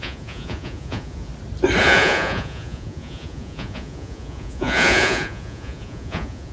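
A man breathing out hard with the effort of dumbbell raises: two loud, rushing breaths about three seconds apart, with quieter breathing between.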